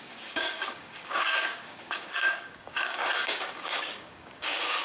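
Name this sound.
keys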